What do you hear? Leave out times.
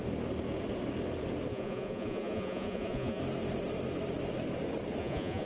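Rental go-kart's small engine running hard at racing speed, heard from the driver's seat, its pitch wavering as the kart goes through the corners. Other karts are close by on the track.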